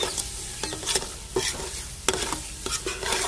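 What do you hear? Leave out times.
Steel ladle stirring and scraping thick masala paste as it fries in oil in a metal pot: a steady sizzle with frequent clicks of the ladle against the pot. The masala is being cooked until the oil separates.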